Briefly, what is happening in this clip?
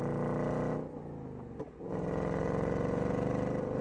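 2024 Ford Mustang GT's 5.0-litre V8 engine running.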